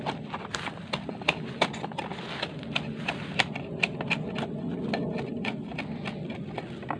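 Bolo blade chopping at the node partitions inside a split, opened bamboo pole to remove them: sharp, irregular wooden knocks about two to three a second.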